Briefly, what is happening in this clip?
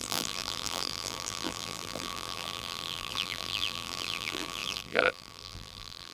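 Small birds singing.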